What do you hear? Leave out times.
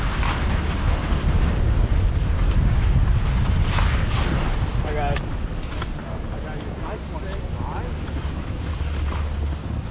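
Wind rushing over the microphone and skis scraping and hissing over packed snow during a run down a groomed slope, the noise surging and easing with the turns.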